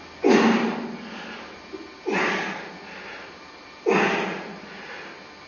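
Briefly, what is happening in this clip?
A man's hard breathing during one-arm dumbbell rows.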